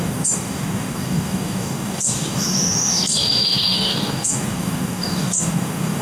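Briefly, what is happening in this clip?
Small songbirds chirping: many short high chirps.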